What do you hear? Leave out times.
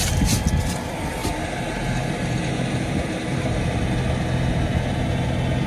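A steady engine hum.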